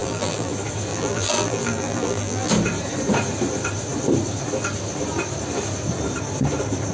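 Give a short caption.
Two kittens play-fighting: scattered soft scuffling and taps of paws, with a few sharper knocks.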